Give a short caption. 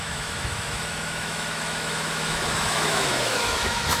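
A 1969 Toyota Land Cruiser's engine running as the truck drives through deep snow.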